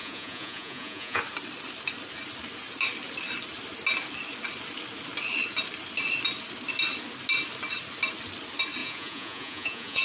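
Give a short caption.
Masala sizzling in a wok while a metal spatula stirs and scrapes against the pan, with frequent short clinks.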